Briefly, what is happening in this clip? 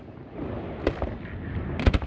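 Fireworks display.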